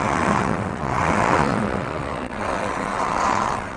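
Kamaz Arctica 6x6 truck's diesel engine running with a steady low hum, and a rushing hiss over it that swells and fades three times.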